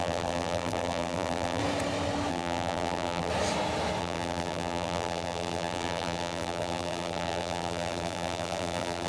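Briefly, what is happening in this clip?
Claas Jaguar 970 forage harvester chopping maize, its MAN V8 engine running steadily under load. A steady whine climbs slowly in pitch over the stretch.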